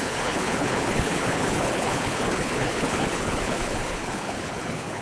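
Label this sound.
creek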